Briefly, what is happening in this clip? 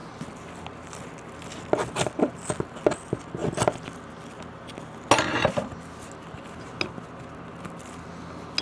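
Plastic wrapping and packing tape being pulled and handled around a potted plant, crinkling and crackling in irregular bursts.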